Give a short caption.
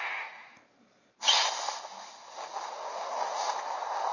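Breathy hissing and whooshing effects from a TikTok edit's soundtrack.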